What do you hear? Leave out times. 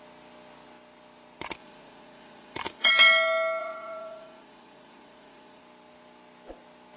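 Steady background hum throughout.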